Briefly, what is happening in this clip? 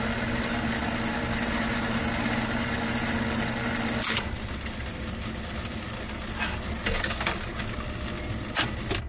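Vinyl record surface noise on a jukebox: a steady crackle and hiss with a faint low hum.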